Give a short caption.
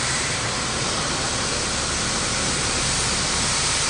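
Vibroflot (stone-column depth vibrator) and its carrying excavator running: a steady low machine hum.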